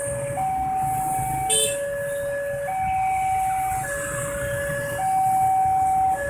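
Railway level-crossing alarm sounding a two-tone hi-lo signal, switching pitch about once a second while the barrier booms lift to reopen the road. Under it comes the low running of many idling motorcycle engines, with a brief sharp beep about one and a half seconds in.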